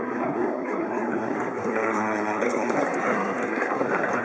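Single-engine aerobatic propeller plane's piston engine and propeller droning overhead, the pitch rising toward the end as the aircraft manoeuvres.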